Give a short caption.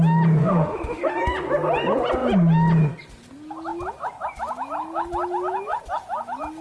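Spotted hyenas calling: rising whoops and squealing calls.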